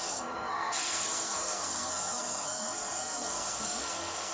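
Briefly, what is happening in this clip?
Small high-flow airbrush/spray-gun compressor running with a steady motor hum while compressed air hisses out of the spray gun.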